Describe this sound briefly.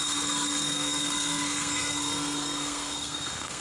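A wire EDM spark-eroding machine running as it cuts thin brass sheet: a steady motor hum over hissing and scattered crackling ticks.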